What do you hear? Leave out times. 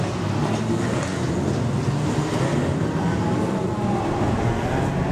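Small touring race cars, Toyota Vios and Honda hatchbacks, accelerating out of a corner one after another. Several engines overlap in a continuous stream, their notes rising and falling as each car passes.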